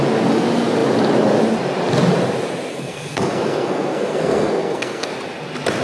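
Skateboard wheels rolling over skatepark ramps: a steady rumble, with one sharp clack of the board a little past halfway and a lighter one near the end.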